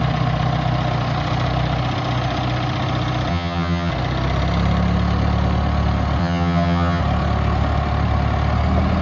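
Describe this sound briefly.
John Deere 6330 tractor's diesel engine running steadily.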